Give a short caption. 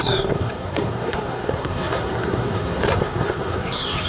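Lakeshore outdoor ambience: a steady soft hiss with scattered sharp ticks.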